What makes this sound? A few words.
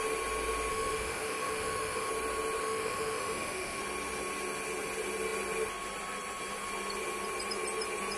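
power tool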